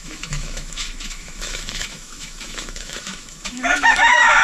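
A rooster crows once near the end, one long call that rises at its start, over faint scattered ticks and knocks.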